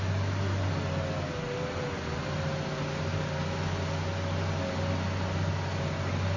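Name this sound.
tractor engine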